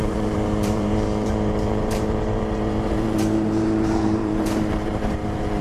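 Suzuki GSX-R sport bike's inline-four engine running at a steady cruising speed, its pitch holding nearly even, with a low rush of wind noise underneath.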